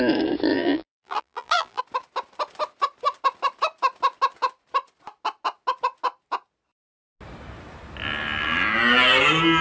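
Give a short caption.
A run of separate farm-animal calls.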